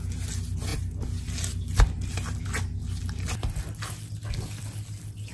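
Hands kneading and squeezing sticky milk-bun bread dough in a glass bowl: irregular soft squelching and tearing as the dough is pressed and pulled apart. A single sharp knock about one and a half seconds in is the loudest sound.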